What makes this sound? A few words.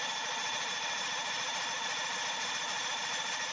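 outboard starter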